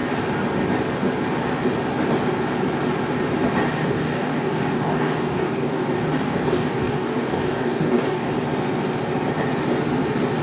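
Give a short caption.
Single-car diesel railcar running steadily along the line: a continuous engine drone under the rumble of wheels on rails.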